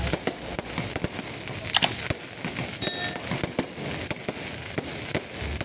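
Aerial fireworks going off: a constant crackle of sharp pops and cracks, with heavier bangs near the start and about one and a half seconds in. The loudest crack comes about two and a half seconds in, with a short high whistle.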